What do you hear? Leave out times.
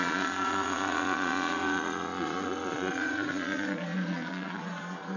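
Engine of a radio-controlled aerobatic model plane running at a steady high pitch in flight.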